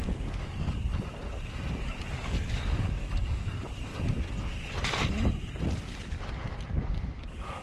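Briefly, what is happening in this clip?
Wind buffeting the microphone and tyres running over a dirt trail on a mountain-bike descent, with frequent short knocks and rattles from the bike over bumps.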